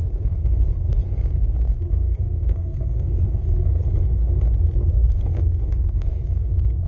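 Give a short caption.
Steady low rumble of wind buffeting and road vibration on the microphone of a camera mounted on a road bike's handlebars as the bike rolls along tarmac.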